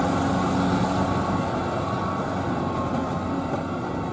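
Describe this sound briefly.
Kubota L4508VN tractor's four-cylinder diesel engine running steadily with a constant low hum while it pulls a rotary tiller through flooded paddy mud.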